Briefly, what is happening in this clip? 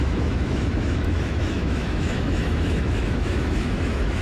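Freight train cars rolling past at close range: a steady, loud run of wheel noise on the rails, with regular wheel clicks over the joints.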